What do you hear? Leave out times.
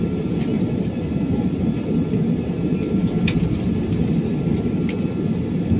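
Airliner cabin noise while taxiing: the engines running at low power as a steady low rumble, with a thin steady whine and a few faint clicks.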